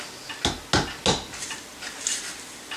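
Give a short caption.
Soft-face mallet tapping upholstery tacks through burlap into a western cedar board.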